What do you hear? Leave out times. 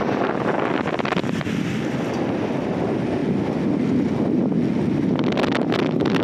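Wind buffeting the microphone during a fast ride on a Jetson Bolt Pro.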